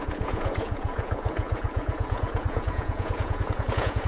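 Royal Enfield Classic 350's single-cylinder engine running with a steady, even beat as the motorcycle is ridden over loose pebbles.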